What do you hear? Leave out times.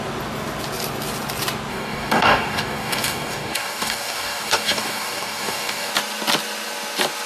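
Knife cutting an onion on a wooden cutting board.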